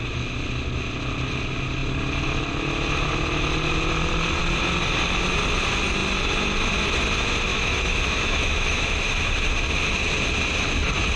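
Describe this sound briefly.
Motorcycle engine and wind rushing over the microphone while riding.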